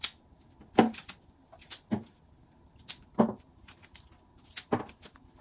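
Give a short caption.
Scattered light knocks and clinks of kitchenware.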